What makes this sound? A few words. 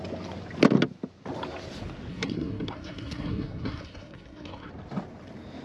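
boat motor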